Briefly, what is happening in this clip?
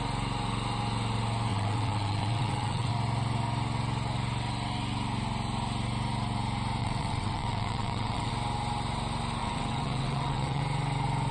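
Small single-cylinder engine of a 7 hp mini power tiller running steadily.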